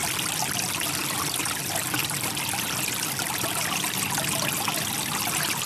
Rixensart, Belgique - Small stream
Into the Rixensart forest, sound of a small stream during the noiseless winter.
Rixensart, Belgium, 20 January 2019, 13:00